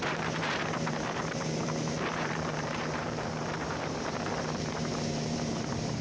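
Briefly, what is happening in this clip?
Motorboat engine running steadily as the boat crosses open water.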